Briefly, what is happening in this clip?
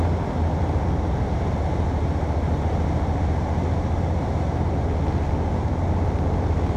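Rotax engine of a Land Africa ultralight, heard from inside the open-sided cockpit with rushing air noise, throttled back on final approach and landing.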